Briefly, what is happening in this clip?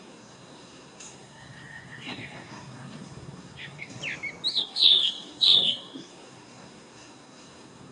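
Forest songbirds chirping and calling.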